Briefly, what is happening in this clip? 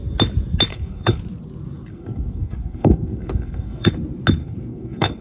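Stonemason's hammer blows with a sharp metallic ring.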